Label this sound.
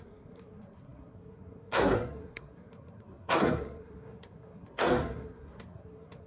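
rifle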